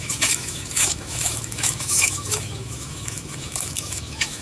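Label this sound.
rooster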